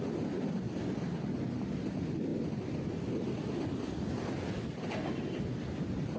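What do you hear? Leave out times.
Sea surf breaking and washing on a sandy beach, with wind buffeting the microphone.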